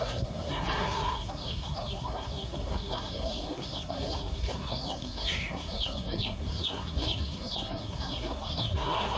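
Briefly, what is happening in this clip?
A flock of young chickens (chicks) peeping in a dense, continuous chorus of short high chirps while they peck at feed.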